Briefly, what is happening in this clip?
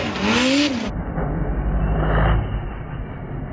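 Drift cars sliding with tire squeal.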